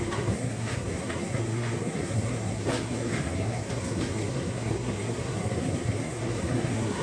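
Hotpoint Ultima S-Line tumble dryer running a full load on its distribution cycle: a steady low hum and rumble from the turning drum, with scattered light clicks.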